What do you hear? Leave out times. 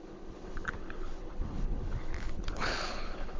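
Hands forcing a stiff rubber tyre onto a plastic model-truck wheel rim: rubbing and handling noise from the rubber, plastic and towel.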